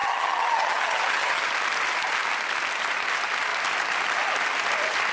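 Studio audience applauding steadily, with a few cheers in the first second.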